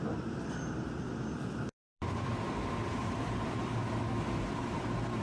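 Daegu Metro Line 3 rubber-tyred monorail train: steady running-gear and ventilation noise heard from aboard while it stands at the platform. After a sudden brief cut to silence about two-thirds of a second before the middle, the train is heard from the platform as a steady hum with a low drone and a faint high whine.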